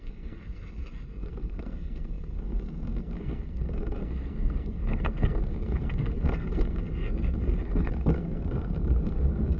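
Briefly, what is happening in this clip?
Gravity luge cart rolling downhill on a concrete track: a low rumble from the wheels that grows louder as the cart gathers speed.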